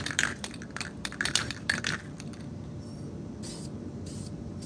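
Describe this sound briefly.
Aerosol spray-paint can shaken hard, its mixing ball rattling in quick clicks.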